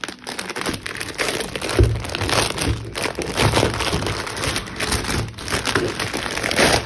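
Thin clear plastic bag crinkling and rustling in the hands as it is pulled open, with dense irregular crackles throughout.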